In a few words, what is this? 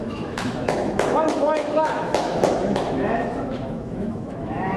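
grappling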